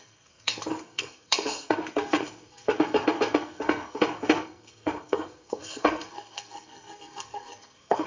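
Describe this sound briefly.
Spatula scraping and knocking against a metal pan while scrambling an egg into a tomato and onion mixture: irregular strokes.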